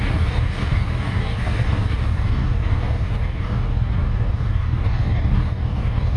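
Motorcycle engines running at idle close to the microphone, a steady low sound that holds an even level throughout.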